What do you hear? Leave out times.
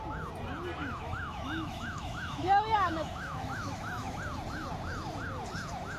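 Siren in a fast yelp.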